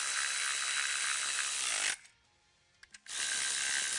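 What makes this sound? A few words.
cordless ratchet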